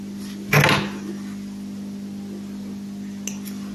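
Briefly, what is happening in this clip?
Handling noises from fishing tackle on a table.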